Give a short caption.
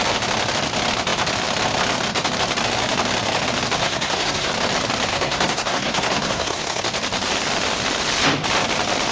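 Supercharged nitromethane Hemi V8 of a Top Fuel dragster running loud during a pit warm-up.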